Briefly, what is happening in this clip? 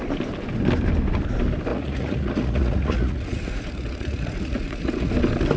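GT Avalanche hardtail mountain bike ridden over a bumpy dirt singletrack: tyres rolling on dirt and the bike rattling with many small clicks.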